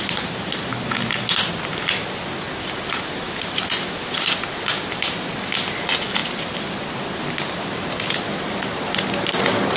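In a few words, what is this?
paper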